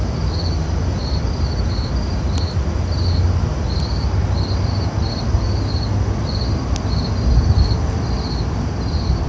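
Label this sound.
cricket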